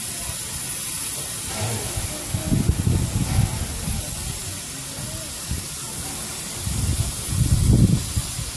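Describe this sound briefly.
Steady hiss of steam escaping from the standing narrow-gauge steam locomotive 99 2324-4, with a few short low rumbles over it.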